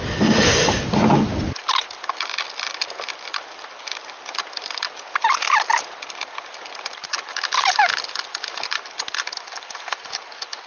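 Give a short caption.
Hands and a screwdriver working on the plastic and metal body of a Sony DSR-370 camcorder.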